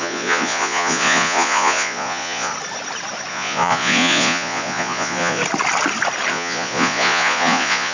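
Shallow rocky creek trickling over stones, with scattered small splashes and knocks on the stones. The loudest is a sharp knock about three and a half seconds in.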